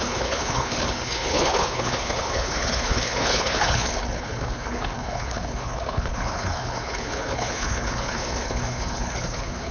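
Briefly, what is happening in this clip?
Märklin Z-scale diesel locomotive running on the track with a short freight train.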